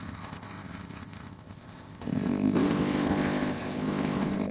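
Triumph Bonneville Bobber's 1200cc 270-degree parallel-twin engine, through its turnout exhaust, runs steadily at cruise. About two seconds in the throttle is rolled on: the exhaust note jumps much louder and rises in pitch as the bike accelerates, with a short dip near four seconds in before it climbs again.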